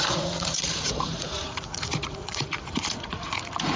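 Giant panda biting and chewing bamboo: sharp crunching and splintering cracks, loudest in the first second, then scattered smaller crunches.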